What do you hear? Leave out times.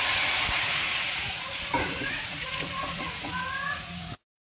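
A tadka of hot oil, cumin seeds and dried red chillies sizzling hard as it is poured into kadhi.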